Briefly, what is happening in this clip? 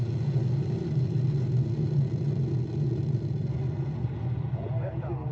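Rocket launch recording: the loud, steady low rumble of rocket engines at liftoff, with a launch commentator's voice coming through it now and then.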